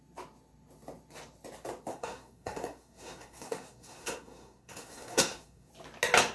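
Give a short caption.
A small cardboard product box handled and opened by hand: a run of scraping, rubbing and tapping of the cardboard and its flaps.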